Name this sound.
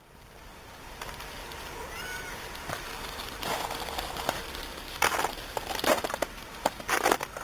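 footsteps in snow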